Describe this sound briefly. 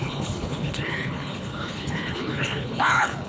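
House crows cawing.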